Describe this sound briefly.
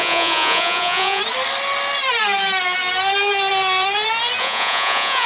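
Makita trim router cutting a finger-pull groove into the edge of a beech door: its high motor whine dips in pitch as the cutter takes load and recovers between passes, again and again.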